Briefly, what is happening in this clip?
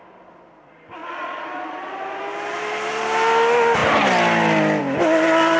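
Rally cars driven flat out on a special stage, one after another.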